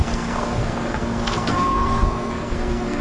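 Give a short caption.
Ski chairlift running: a steady mechanical hum of a few tones over a low rumble, with scattered light clicks.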